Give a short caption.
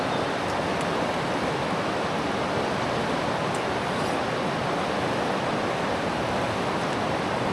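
River water rushing steadily, an even wash of flowing water.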